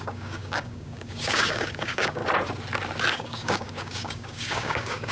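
Paper pages of a picture book being turned by hand: a series of soft, short rustles.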